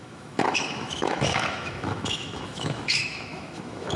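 Tennis rally on an indoor hard court: a serve struck about half a second in, then several sharp racket hits and ball bounces, with short high-pitched shoe squeaks on the court surface in between.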